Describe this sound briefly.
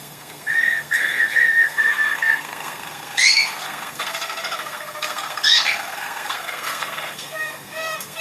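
Roller canaries singing: runs of quick, evenly repeated notes.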